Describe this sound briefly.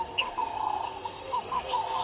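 A bird chorus: many birds chirping and calling over one another without a break, with a dense run of repeated lower calls beneath the chirps.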